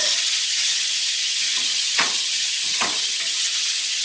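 Sliced onions sizzling in a little oil on a hot tawa (flat griddle) while a wooden spatula stirs them, with a few scrapes against the pan, the clearest about halfway through and another a second later. The onions are being browned slowly over a low gas flame.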